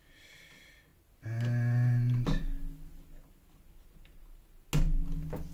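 A man hums a steady low "hmm" for about a second, then again briefly near the end, with a few sharp clicks of plastic LEGO pieces being pressed together.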